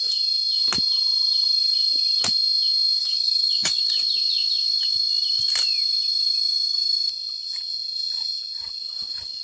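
Steady, high-pitched drone of a chorus of insects, such as crickets, with a few sharp knocks in the first half, about one every second and a half. The drone gets a little quieter about two-thirds of the way through.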